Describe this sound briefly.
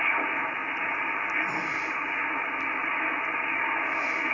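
Icom IC-746PRO HF transceiver's speaker hissing with 40-metre band noise in lower sideband, cut off above the voice range, as the receiver is tuned steadily down the band. A few faint tones and garbled sideband snatches slide past as the tuning crosses signals.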